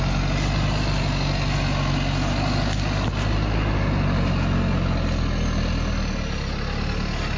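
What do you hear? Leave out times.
Diesel engine of a Thaco Forland truck loaded with logs, running hard as it climbs a steep dirt track.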